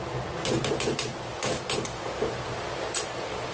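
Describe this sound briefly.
Metal spoon clicking and scraping against a cooking pan of vermicelli.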